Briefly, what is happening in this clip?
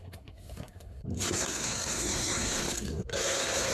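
Water sloshing and splashing in a large aluminium basin as vegetables are washed in it by hand.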